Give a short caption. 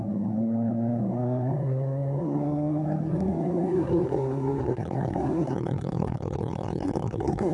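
Supercharged 6.2-litre V8 of a 2017 Camaro ZL1 at full throttle on track, heard inside the car.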